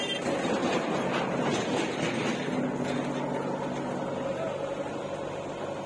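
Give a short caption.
Diesel engine of a JCB 3DX backhoe loader running steadily close by.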